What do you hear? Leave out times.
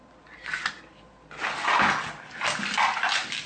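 Hard plastic and metal items clattering and rattling as they are handled on a tabletop, in several irregular bursts.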